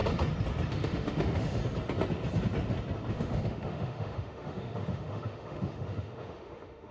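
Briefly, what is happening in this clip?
Marine Liner rapid electric train passing close by, its wheels clacking over the rail joints.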